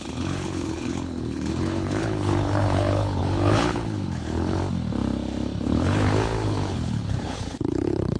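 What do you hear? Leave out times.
Enduro dirt bike engine revving up and down in repeated swells, with some clatter, as the bike works along a slippery trail.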